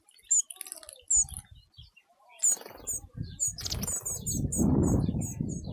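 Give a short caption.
Small cage birds, canaries and finches, chirping in an aviary: many short, sharp, high chirps, often in quick pairs, scattered throughout.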